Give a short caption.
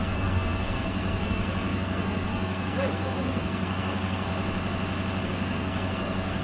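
A vehicle engine idling steadily, a constant low hum with faint, indistinct voices over it.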